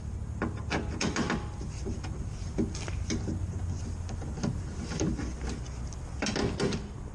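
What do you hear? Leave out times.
Irregular metallic clicks and knocks of a hand tool with a 10 mm socket working the door handle's fixing nuts inside a car door, some in quick clusters, over a steady low hum.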